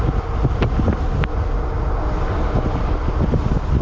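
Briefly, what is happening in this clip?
Super 73 RX electric bike riding at speed on pavement: strong wind buffeting on the microphone over a steady hum from the tyres and drivetrain, the hum shifting in pitch a few times as the speed changes.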